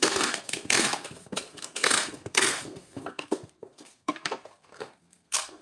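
Clear packing tape being pulled off the roll in several long noisy pulls, about half a second each, and pressed onto a cardboard box to seal it, followed by shorter tears and handling noises.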